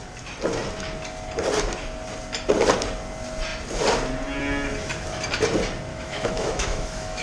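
A cow moos once, about four to five seconds in. Repeated rustling and scuffing of hay in the feed alley and a steady hum run underneath.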